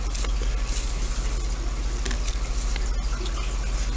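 Scissors snipping through a cotton wick once, just at the start, followed by a few faint handling clicks over a steady low hum.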